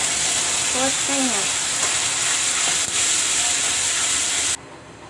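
Wet green masala paste of coriander, garlic, onion and green chilli sizzling and frying in hot oil in a metal kadhai. The sizzle is steady, then cuts off suddenly near the end.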